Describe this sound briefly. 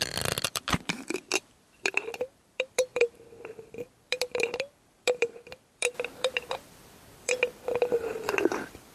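Fingers tapping, scratching and working the cap of a glass bottle close to the microphones: a rapid, irregular run of sharp clicks and taps. Some of them leave a brief ringing note from the glass.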